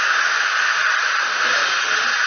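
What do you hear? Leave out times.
Steady hiss of a dental rotary handpiece and suction while a bur shapes a Fuji II glass-ionomer filling at the gumline.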